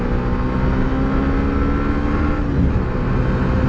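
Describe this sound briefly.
Yamaha YZF-R125's single-cylinder four-stroke engine under hard acceleration.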